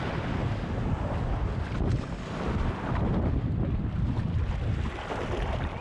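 Shallow ocean surf washing and foaming around a camera held at the waterline, in surges, with wind buffeting the microphone.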